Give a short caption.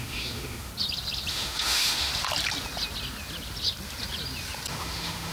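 Small birds chirping and calling over and over, with a low outdoor rumble beneath.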